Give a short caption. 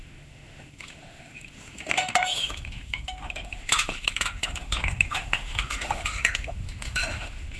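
Water splashing as someone wades through a shallow pond, with bottle fishing traps knocking and clinking together as they are dragged and carried.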